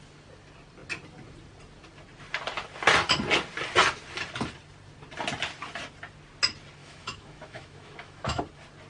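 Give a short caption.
Plastic bags, paper and foil wrapping crinkling and rustling in several bursts as packaged food is unwrapped by hand, with a few light clicks and knocks on the counter.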